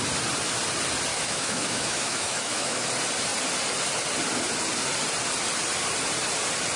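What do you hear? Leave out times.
Waterfall swollen with seasonal water, a loud, steady rush of falling water.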